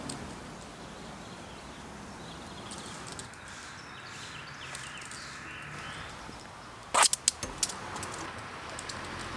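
Outdoor street ambience with a steady low traffic rumble that grows near the end. About six and a half seconds in there is one loud sharp click, followed by a few fainter clicks.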